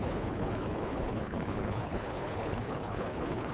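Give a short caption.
Quadcopter's electric motors and propellers humming steadily, heard from the camera on board, with wind noise on the microphone.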